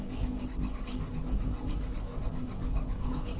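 White Caran d'Ache Luminance wax-based coloured pencil rubbing over a blue pencil layer on paper: quiet, irregular scratching strokes as it burnishes and lightens the colour.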